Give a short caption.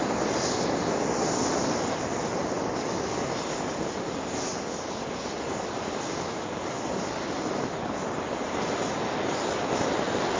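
Butane lighters burning with their valves unable to shut off. A few small pops and crackles come first.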